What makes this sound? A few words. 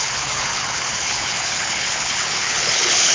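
road vehicle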